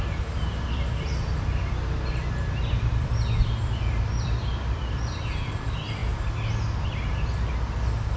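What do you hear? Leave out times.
Songbirds chirping in many short calls over a steady low rumble.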